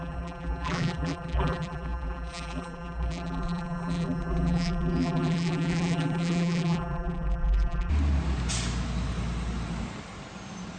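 Garbage truck at work: two sharp bangs about half a second in, then its engine revs up and runs louder for several seconds, with short hisses of air, before easing off near the end.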